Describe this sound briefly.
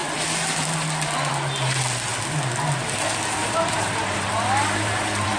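Steady sizzling and crackling of bukkumi rice cakes frying in oil on a flat griddle, with voices in the background.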